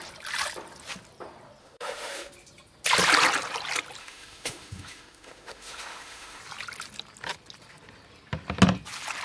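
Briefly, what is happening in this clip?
Water splashing and sloshing in a plastic basin in repeated bursts as hands rub and rinse leafy greens.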